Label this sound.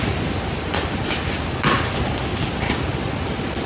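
plastic bottle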